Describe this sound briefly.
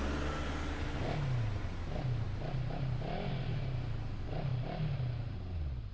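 Road traffic on a city street: a steady rush of passing cars and heavier vehicles, with engine notes rising and falling as they pull away.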